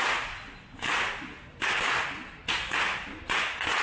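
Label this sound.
whip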